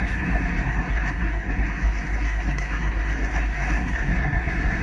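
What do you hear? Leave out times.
Kubota 54-inch zero-turn mower running steadily while mowing, its engine and cutting deck giving a constant drone with a heavy low rumble, heard up close from the machine itself.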